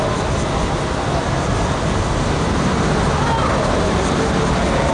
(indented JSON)
{
  "title": "Taichung, Taiwan - Train traveling through",
  "date": "2011-07-07 10:33:00",
  "latitude": "24.14",
  "longitude": "120.69",
  "altitude": "82",
  "timezone": "Asia/Taipei"
}